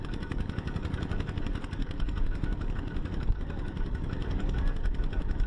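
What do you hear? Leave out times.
Kubota single-cylinder diesel walking tractor running under load as it pulls a trailer through deep water and mud, its exhaust firing in a rapid, even chug.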